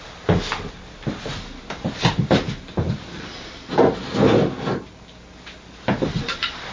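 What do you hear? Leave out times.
Pieces of cottonwood bark being handled and pulled down from a wooden rafter shelf: a string of irregular knocks and clatters of wood against wood.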